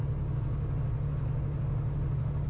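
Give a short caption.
Semi truck's diesel engine running steadily at highway cruise, a deep even drone with tyre and road noise, heard from inside the cab.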